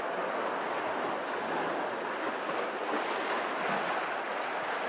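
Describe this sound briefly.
Small sea waves breaking and washing up on a sandy beach, a steady surf hiss.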